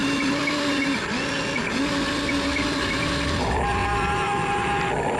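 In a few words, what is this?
RC excavator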